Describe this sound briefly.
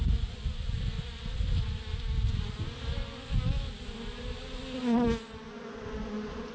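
A swarm of thousands of bees clustered in a clump, buzzing steadily in a low hum.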